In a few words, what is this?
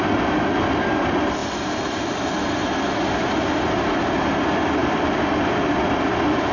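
locomotive cooling fan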